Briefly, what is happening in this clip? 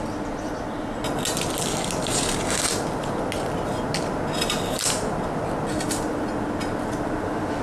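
Dry, papery garlic skins crackling and crinkling as whole garlic is broken apart and the cloves peeled by hand.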